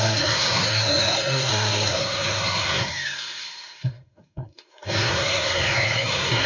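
Electric drill with a 7 mm bit drilling out the rivets that hold a washing machine drum's flange. It runs steadily for about three seconds and winds down, then starts again about two seconds later, its speed rising and falling, and winds down near the end.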